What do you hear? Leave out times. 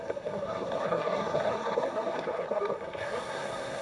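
Scuba diver breathing through a regulator underwater.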